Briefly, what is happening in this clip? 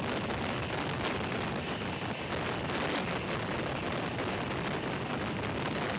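Loud, steady wind buffeting the microphone over the running noise of a fast-moving express train, heard from an open coach door as the train passes through a station at speed.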